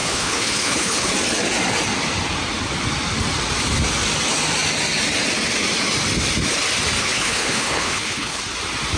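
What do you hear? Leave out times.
A vehicle passing in the rain.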